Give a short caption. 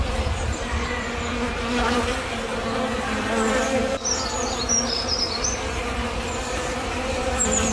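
Honeybees buzzing as they cluster at a sugar-water feeder jar: a steady, unbroken hum at a constant pitch, the wingbeats of worker bees hovering and landing.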